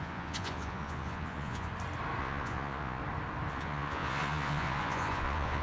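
A 2016 Subaru WRX STI's turbocharged 2.5-litre flat-four engine idling with a steady low rumble, heard close to the front of the car.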